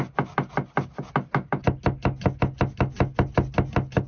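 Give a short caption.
Kitchen knife chopping an onion on a wooden cutting board.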